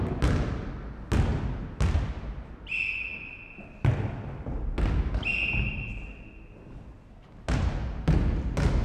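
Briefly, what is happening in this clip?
A futnet ball bouncing on a wooden sports-hall floor and being kicked back and forth.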